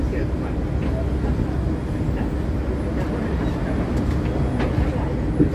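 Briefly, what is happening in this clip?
Passenger train rolling slowly out of a station, heard from an open coach doorway: a steady low rumble with scattered clicks and knocks from the wheels and coaches.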